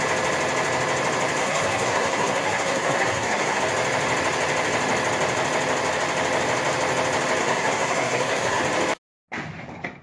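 Flatbed delivery truck's engine running steadily close by, with a constant hum and whine. It stops suddenly about eight and a half seconds in, leaving a much quieter stretch with a couple of faint knocks.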